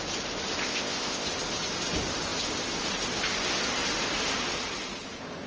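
Steady rain falling, with scattered louder drops; it falls away a little past five seconds in.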